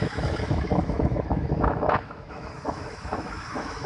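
Wind buffeting the microphone over the hum of road traffic. The gusts are strongest in the first half and ease off about halfway through.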